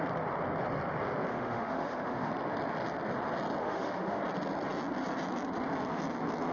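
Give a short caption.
Steady, unbroken engine noise of a running vehicle, loud and even, with a faint hum under it.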